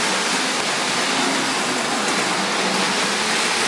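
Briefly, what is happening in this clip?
Marx tinplate toy trains running on metal track: a steady rumble and rattle of wheels and motors.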